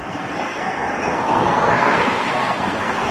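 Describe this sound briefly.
Road traffic going by.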